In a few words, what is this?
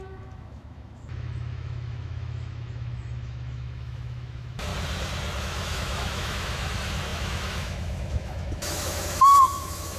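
whistle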